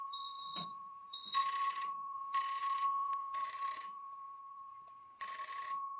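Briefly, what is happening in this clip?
Simplex 4080 fire alarm chime striking in coded groups of three (code 3), the panel's fire alarm signal.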